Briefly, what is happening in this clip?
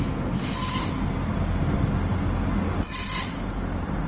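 Transport for Wales Class 175 diesel multiple unit running past close by as it comes into the station.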